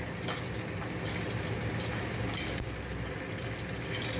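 Popcorn kernels popping inside a closed aluminium pressure cooker, a handful of sharp, separate pops spread out over a steady low rumble.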